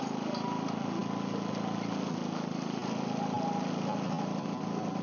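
Sears SS16 garden tractor engine running steadily as the tractor moves about plowing snow.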